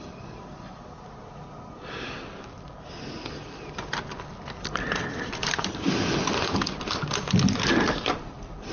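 A plastic comic-book bag crinkling and rustling as the comic is handled on a wire spinner rack, with many sharp clicks. It starts about three seconds in and is loudest a few seconds later, then dies down near the end.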